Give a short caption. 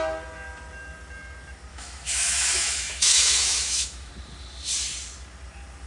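Union Pacific diesel freight locomotive sounding its multi-chime air horn for the crossing.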